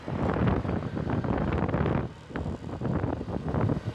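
Honda CBF150 motorcycle's single-cylinder engine running at a steady cruise, around 5,000 rpm, heard while riding, with wind buffeting the microphone in uneven gusts.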